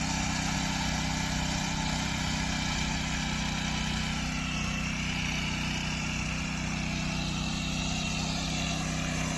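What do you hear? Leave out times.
Small engine of a modified power weeder (rotary tiller) running steadily as it tills soil.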